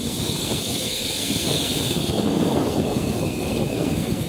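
Zipline trolley running along the cable: a high whine that falls steadily in pitch as the rider slows toward the landing platform, over a steady rush of wind on the microphone.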